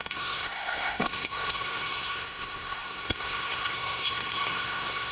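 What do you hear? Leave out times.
Hand tools working on scrap metal: irregular clicks, knocks and short scrapes over a steady background hum.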